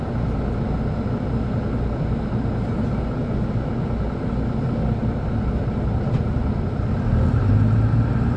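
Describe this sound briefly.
Mercedes-Benz O500U city bus's OM936 inline-six diesel engine running, a steady low rumble heard from inside the cabin.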